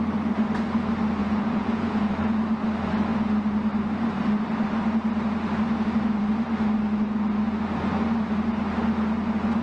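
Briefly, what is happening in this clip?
Heavy demolition machinery running steadily: a constant low hum with an even hiss over it, and no crashes or impacts.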